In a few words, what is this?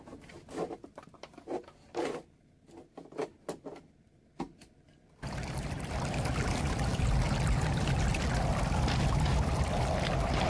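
flowing water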